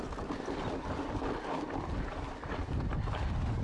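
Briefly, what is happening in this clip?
Mountain bike riding over loose rocky gravel: tyres crunching and the bike rattling, with wind rumbling on the microphone.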